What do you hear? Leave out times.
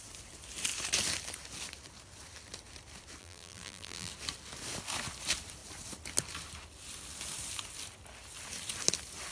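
Dry deadfall branches and brush crackling, rustling and snapping as they are pulled out of the undergrowth by hand, with several sharp snaps.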